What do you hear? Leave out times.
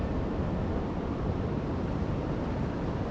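Distant ocean surf: a steady, gentle roar with no single wave crash standing out.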